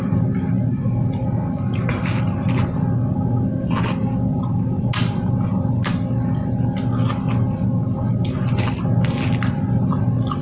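Close-up chewing of Flamin' Hot Cheeto–breaded fried shrimp: soft wet mouth sounds with scattered small crunchy clicks, one sharper click about five seconds in, over a steady low hum.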